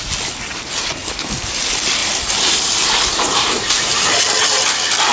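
Water from a garden hose's pistol-grip spray nozzle hissing and spattering against a car's body and glass, getting louder in the second half.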